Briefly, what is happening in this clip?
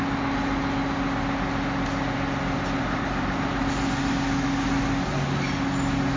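Diesel rack-railway railcar idling at the platform, a steady engine hum.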